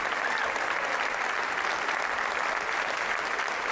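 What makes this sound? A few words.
audience applause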